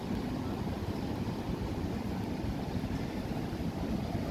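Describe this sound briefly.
Shallow stream water rushing steadily over stones and low steps, growing gradually louder.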